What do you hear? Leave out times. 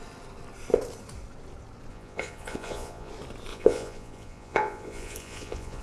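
A ladle stirring and mashing boiled cassava in an aluminium pot, with irregular knocks and scrapes against the pot's side.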